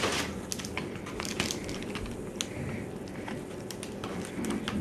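Tissue paper and packaging rustling and crinkling as hands rummage in a box and lift out a wrapped item: irregular small crackles, busiest in the first half second, then sparser.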